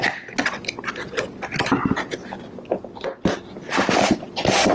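Cardboard product box being opened by hand: quick crackles and small tearing sounds as the seal is picked and peeled, then two longer rustling swishes of cardboard near the end as the box is pulled open.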